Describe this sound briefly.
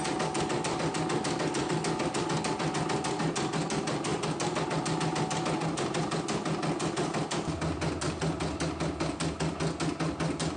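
CNY computerised household embroidery machine stitching out a design at speed, its needle going in a fast, even, unbroken rhythm of clicks. It is the test run after the repair for messy, tangled stitching.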